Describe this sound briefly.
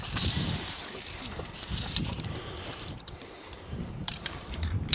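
Metal via ferrata carabiners and lanyard clinking and scraping against the steel safety cable in irregular clusters of sharp clicks, over low rumbling and bumping.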